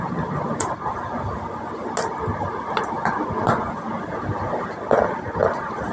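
Person crunching bites of dried nakkumat clay dipped in multani mitti paste: about seven separate, sharp crunches, the loudest near the middle.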